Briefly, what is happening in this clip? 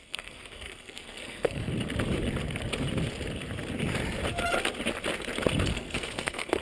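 Mountain bike riding fast down a rocky dirt trail: tyres crunching and rolling over rock and dirt, and the bike rattling over the bumps.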